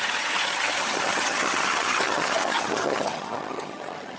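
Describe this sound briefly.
A pair of ponies pulling a sleigh over snow.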